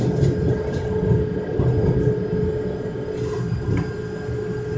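S-Bahn electric train running slowly, heard from inside the carriage: a steady pitched hum from the drive over the low rumble of the wheels on the track.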